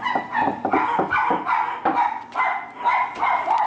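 A dog barking repeatedly, about two or three barks a second.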